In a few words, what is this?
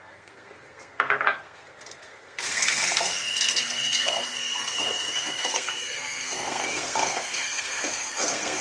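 hand mixer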